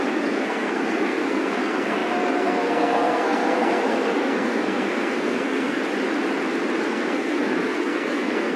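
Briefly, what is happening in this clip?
Audience applauding steadily.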